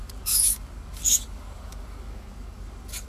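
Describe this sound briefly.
Steady low rumble with many scattered light clicks and scrapes, as of hands working at plastic centre-console trim.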